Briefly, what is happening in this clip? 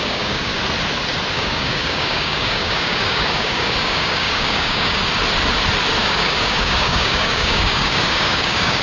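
Steady rush of a waterfall, an even noise with no tones.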